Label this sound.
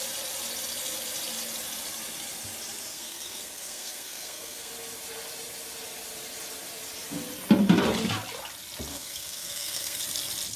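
water tap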